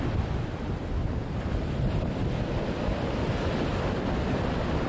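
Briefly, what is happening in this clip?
Sea waves surging and breaking.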